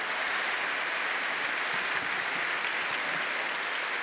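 A large audience clapping steadily, a dense, sustained applause at the end of a speech.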